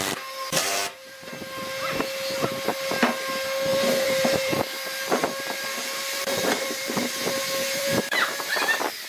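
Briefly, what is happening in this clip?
A woodworking power tool working wood: a steady whine under rough, repeated scraping strokes.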